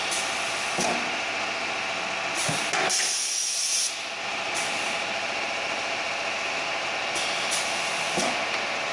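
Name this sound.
decapping machine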